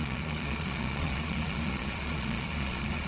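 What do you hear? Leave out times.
Cessna 172's piston engine and propeller droning steadily in flight, with a hiss of air rushing over the wing-mounted camera.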